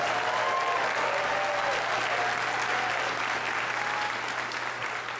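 A large theatre audience applauding, with a few cheers in the first half. The clapping starts suddenly and eases off toward the end.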